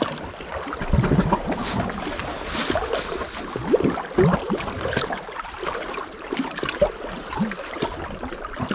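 Small sea waves lapping and sloshing against shore rocks, with irregular little splashes.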